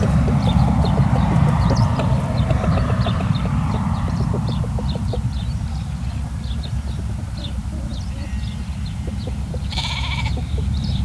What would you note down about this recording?
This is a recording featuring lambs, a sheep and some chickens that live on the Burland Croft Trail; an amazing place run by Tommy and Mary Isbister. Tommy and Mary have been in Trondra since 1976, working and developing their crofts in a traditional way. Their main aim is to maintain native Shetland breeds of animals, poultry and crops, and to work with these animals and the environment in the tried-and-tested ways that sustained countless generations of Shetlanders in the past. The Burland Croft Trail is open all summer, and Mary and Tommy were incredibly helpful when I visited them, showing me around and introducing me to all their animals and also showing me some of the amazing knitwear produced by both Mary, Tommy and Mary's mothers, and their daughter, showing three generations of knitting and textile skill within one family.